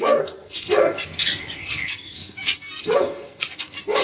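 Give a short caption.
A colony of aviary finches, zebra finches among them, calling.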